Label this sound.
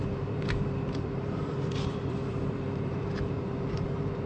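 hoof knife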